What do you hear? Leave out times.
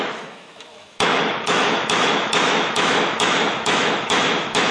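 Hammer blows: three strikes, a short pause.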